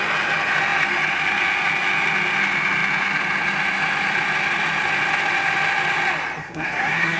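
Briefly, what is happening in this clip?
Miyako 3-in-1 mixer grinder with a 750-watt motor running at speed, its stainless jar grinding ginger, onion and garlic with a little water into paste.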